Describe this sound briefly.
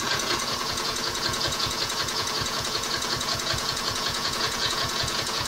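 High-shank domestic sewing machine stitching a quilted line.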